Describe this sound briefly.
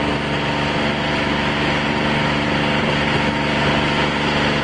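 Small fishing boat's motor running steadily under way, its even engine note mixed with wind and water rushing past the hull.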